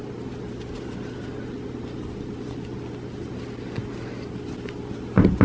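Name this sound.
hum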